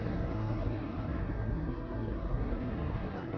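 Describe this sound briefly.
Heavy rotator wrecker's diesel engine running steadily while its boom holds and lifts the loaded trailer, with a few sharp metallic clicks.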